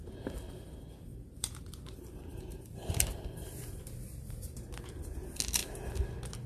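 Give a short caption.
Scattered small clicks, taps and rustles of a phone being handled and things being moved about, over a steady low hum.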